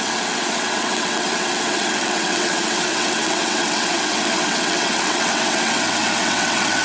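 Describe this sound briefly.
Scania R580 truck's V8 diesel running steadily as it pulls a lowboy trailer loaded with an excavator, a continuous engine drone that grows gradually louder as the truck draws near.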